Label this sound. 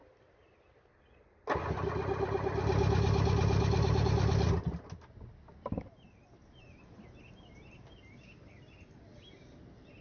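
outboard motor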